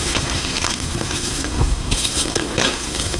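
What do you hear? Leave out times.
Fresh blocks of BSN and MagKing gym chalk squeezed and crushed by hand in a bowl of chalk powder.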